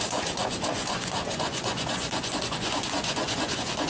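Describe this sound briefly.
Pen tip scratching over paper in many short, quick strokes as lines are drawn and traced, faint.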